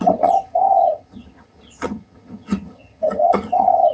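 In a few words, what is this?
dove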